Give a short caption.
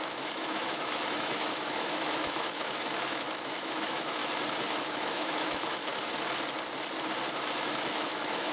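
Recorded hail falling: a steady, even patter of hailstones.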